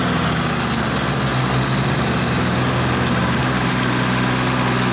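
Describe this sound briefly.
A Kubota tractor's diesel engine runs steadily as the tractor works through a flooded rice paddy on steel cage wheels.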